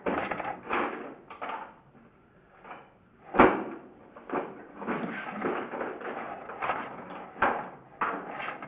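Irregular scraping and rubbing, with one sharp knock about three seconds in: a push-rod drain inspection camera being worked back and forth through a sewer pipe.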